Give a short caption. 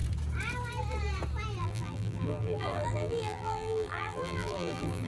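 A group of young children chattering and calling out together, many small voices overlapping, with a low steady hum underneath.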